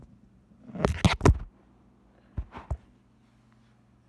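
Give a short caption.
Close handling noise on a phone.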